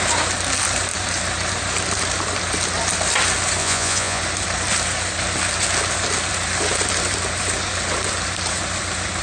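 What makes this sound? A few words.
tractor engine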